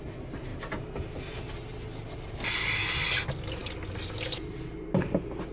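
Cloth wiping a stainless steel stovetop and counter in a small kitchen, with a brief hiss about halfway through and two sharp knocks near the end.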